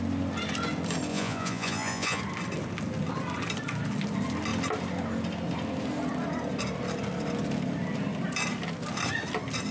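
A hand tool scratching and picking compacted soil out of a ficus bonsai's root ball: a steady crumbling, crackling scrape with sharp clicks now and then where it strikes roots.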